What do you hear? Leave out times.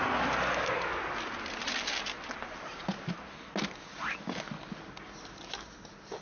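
Sharp plastic clicks and knocks from a lidded clip-latch plastic food container being tapped and handled, scattered irregularly.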